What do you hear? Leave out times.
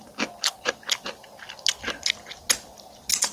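Close-up chewing of a mouthful of fresh kimjang kimchi.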